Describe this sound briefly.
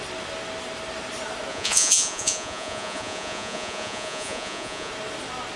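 Steady workshop background hum with a constant tone.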